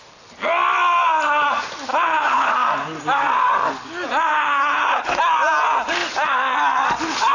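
Screaming: repeated loud wordless cries from a teenage boy's voice, starting about half a second in, each cry rising and falling in pitch.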